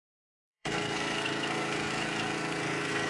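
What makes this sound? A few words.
boat engine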